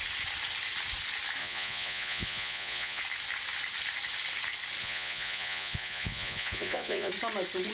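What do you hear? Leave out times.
Food frying in hot oil in a frying pan, browning.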